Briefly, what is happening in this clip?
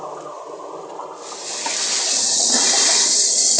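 Chopped garlic frying in hot oil in a nonstick frying pan, with a wooden spatula stirring and tapping against the pan.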